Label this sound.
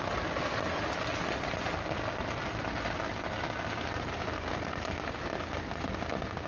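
rain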